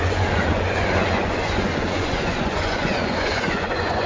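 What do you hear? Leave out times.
Amtrak passenger train running past at speed close by: stainless steel coaches rolling on the rails behind a GE P42 diesel locomotive.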